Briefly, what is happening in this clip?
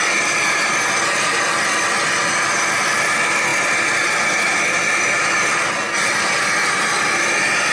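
Gas blowtorch burning steadily as it heats a copper boiler shell for silver soldering.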